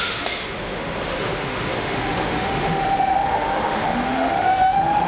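Steady machinery noise in a woodworking shop, with a sharp click just under half a second in. From about one and a half seconds in, a motor whine rises steadily in pitch as a machine's motor spins up to speed.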